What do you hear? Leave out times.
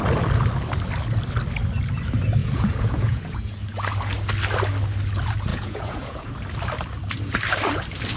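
Paddle strokes dipping and splashing in shallow marsh water as an inflatable paddleboard is paddled along, with cattail stems brushing against it, over a low steady rumble.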